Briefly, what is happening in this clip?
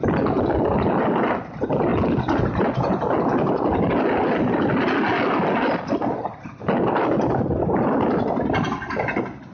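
Tesmec TRS1675 trencher cutting through rock, its digging chain grinding in a loud, dense noise over the diesel engine working under load.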